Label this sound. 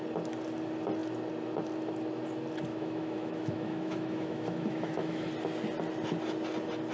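dough mixing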